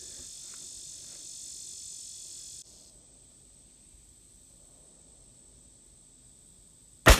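A single shot from an 1858 Remington black powder revolver (Pietta reproduction), fired on a fresh powder charge: one loud sharp crack about six and a half seconds in, with a trailing echo. Before it, a steady high insect buzz cuts off suddenly about two and a half seconds in.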